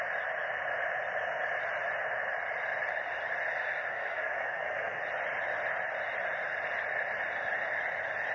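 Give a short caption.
Panavia Tornado jets taxiing, their engines giving a steady hissing roar that holds unchanged throughout.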